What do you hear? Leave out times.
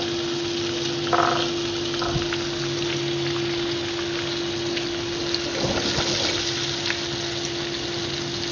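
Flour-coated chicken leg pieces deep-frying in hot oil in a pan, a steady sizzling and bubbling over a steady hum, with a few brief knocks.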